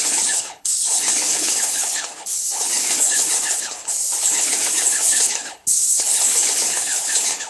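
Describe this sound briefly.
Airless paint sprayer spraying: a loud hiss of atomised paint from the spray gun, mixed with the pump's fast mechanical chatter.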